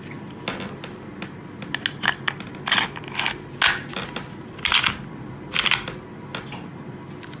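Glock 26 pistol being reassembled, its slide and recoil spring going back onto the polymer frame: light metal-and-plastic clicks and sliding, then three sharp clicks about a second apart.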